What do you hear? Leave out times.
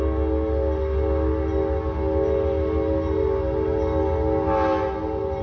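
Amtrak GE Genesis diesel locomotive sounding its air horn for a grade crossing as it approaches.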